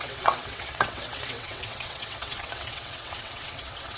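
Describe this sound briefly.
Tuna pieces frying in hot oil, a steady sizzle and crackle.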